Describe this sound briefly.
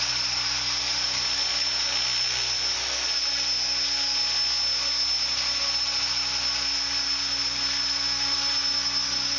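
Align T-Rex 600ESP electric radio-controlled helicopter running, a steady high-pitched motor and gear whine over the rush of the spinning rotor blades.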